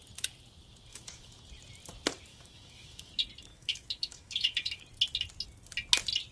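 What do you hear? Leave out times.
Olive oil heating in a large aluminium pot, with scattered light crackles and ticks.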